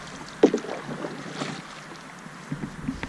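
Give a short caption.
Canoe being paddled on calm water: irregular paddle splashes and drips, with a few sharp knocks, over a soft wash of water.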